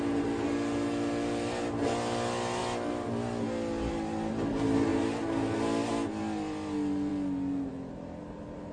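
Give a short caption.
Ferrari 250 GTO's V12 engine heard from inside the cockpit, revving up and pulling hard at full throttle several times.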